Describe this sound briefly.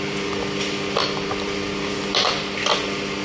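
A few sharp plastic clicks and taps as a small GoPro mount is handled and lifted out of the case's plastic tray, over a steady low hum.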